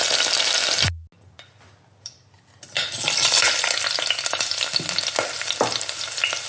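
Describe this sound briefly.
Chilli sauce with onions and peppers sizzling and bubbling in a nonstick pan while a wooden spatula stirs it, with scattered light clicks.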